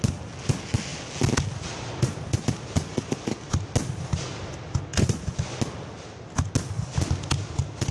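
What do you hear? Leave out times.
Fireworks finale barrage.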